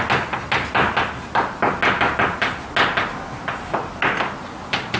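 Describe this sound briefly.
Chalk writing on a blackboard.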